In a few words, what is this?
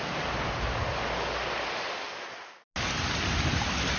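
ambient noise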